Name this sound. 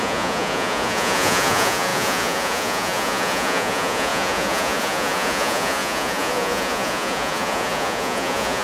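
ocean waves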